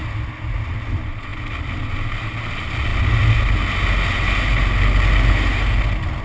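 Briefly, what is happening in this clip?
Nissan 370Z's V6 engine running under way while its tyres throw water spray off a flooded track, heard from a camera mounted on the outside of the car with wind buffeting the microphone.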